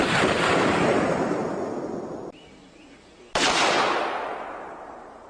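Two sudden loud bangs about three seconds apart, each ringing out and slowly fading; the first is cut off abruptly.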